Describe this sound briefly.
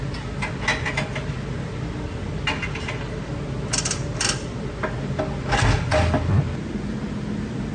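Kitchen handling sounds: knocks and clatter of plastic food containers.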